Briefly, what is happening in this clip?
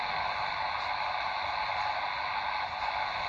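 Shortwave AM hiss and static from a Degen DE-1103 receiver's speaker, tuned to 6819 kHz with a weak signal.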